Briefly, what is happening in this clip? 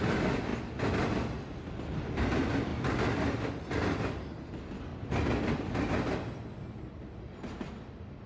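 Freight train of autorack cars rolling past close by: a steady rumble, with the steel wheels clicking and clunking in a regular rhythm as they cross joints in the track.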